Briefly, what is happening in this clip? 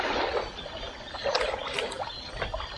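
Wooden dugout canoe on a river at night.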